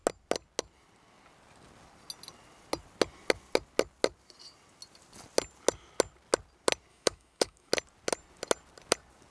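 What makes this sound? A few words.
hammer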